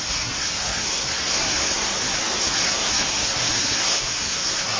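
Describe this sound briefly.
Misol-Ha waterfall in heavy flow, pouring down at close range: a loud, steady rush of falling water.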